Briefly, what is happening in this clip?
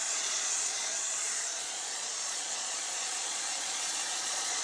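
Hand-held hair dryer switched on and running steadily, blown across a painting to dry the wet acrylic ink and pastel. It starts abruptly with a steady, even hiss.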